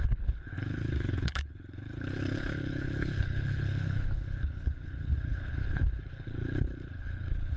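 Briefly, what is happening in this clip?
Racing ATV's engine revving up and down as it is ridden hard.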